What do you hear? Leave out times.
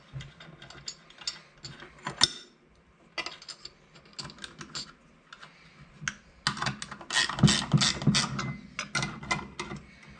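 Metal parts and hand tools clicking and clinking on a workbench as a K24 turbocharger is bolted together.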